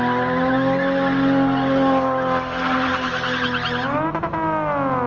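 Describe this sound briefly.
BMW E30 engine held at high revs while the car spins, the rear tyres screeching continuously.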